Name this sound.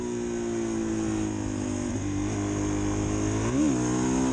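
motorcycle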